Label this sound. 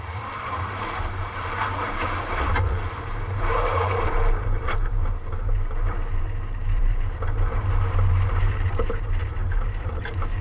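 car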